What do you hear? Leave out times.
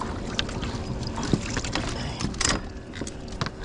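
Irregular knocks, bumps and clicks on a plastic fishing kayak as a gaffed kingfish is brought aboard and handled on the deck, over a low rumble of wind and water.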